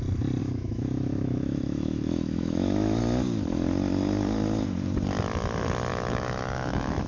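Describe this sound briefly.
Pit bike engine heard from on board, revving up and easing off again and again as it rides a dirt track.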